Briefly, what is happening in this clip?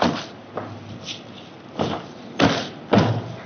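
Minced veal burger mix being kneaded by gloved hands and slapped down into a metal tray: irregular soft knocks.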